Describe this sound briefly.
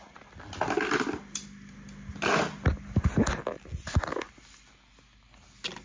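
Hands handling small plastic toys: a plastic jar's screw lid twisted and pieces clicking, knocking and rustling in irregular bursts, with short quiet gaps.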